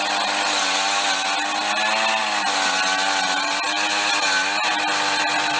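Gas-powered ice auger's small engine running under load as the spiral bit bores through lake ice, its pitch dipping and recovering as the bit bites.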